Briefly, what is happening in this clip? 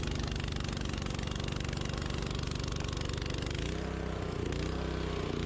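Honda snowblower's four-stroke engine running steadily just after starting. Its pitch wavers briefly a few times.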